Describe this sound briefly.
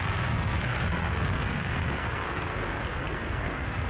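RS-25 liquid-hydrogen/liquid-oxygen rocket engine firing at full run on a test stand: a steady, unbroken deep rumble with a dense hiss over it.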